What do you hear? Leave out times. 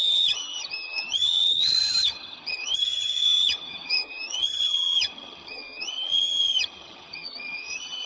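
Bald eaglets begging for food.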